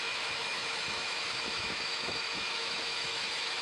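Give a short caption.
Jet airliner engines running with a loud steady roar and a high whine.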